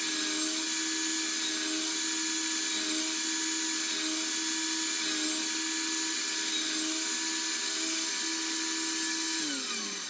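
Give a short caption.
Router in a router table running steadily with a high-pitched whine.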